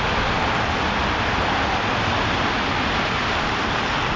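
Street traffic passing on a wet road: a steady hiss of tyres on wet asphalt.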